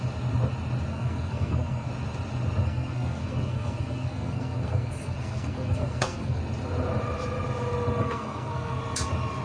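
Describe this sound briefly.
Electric tram's traction drive whining as it pulls away.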